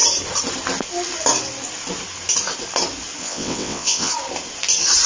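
Sliced onions sizzling in hot oil in a steel kadai, browning on high flame, while a metal spatula stirs them, scraping and clicking against the pan several times.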